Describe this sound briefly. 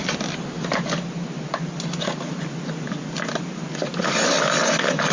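Pencil being sharpened in a hand-held metal pencil sharpener.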